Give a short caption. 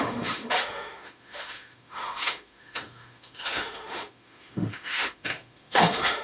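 A loaded barbell set back into a wooden squat rack.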